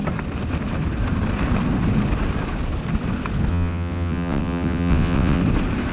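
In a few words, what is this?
bicycle ride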